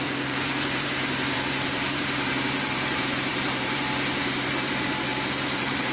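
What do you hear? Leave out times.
Sawmill band saw running steadily and ripping a teak log, a continuous machine hum under the hiss of the blade cutting through the wood.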